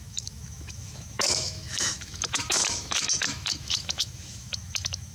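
Marlin XT-22 bolt-action .22LR rifle being handled between shots: a sharp crack about a second in, then a quick run of small metallic clicks.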